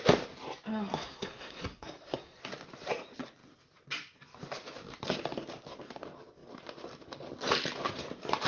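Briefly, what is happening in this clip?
Scissors and a knife cutting through packing tape on a cardboard box, with the cardboard flaps tearing and rustling and tissue paper crinkling, in irregular bursts with short pauses.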